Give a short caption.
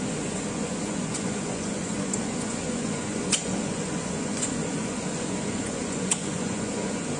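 Steady mechanical hum of a running fan or appliance motor, with a handful of sharp clicks scattered through it.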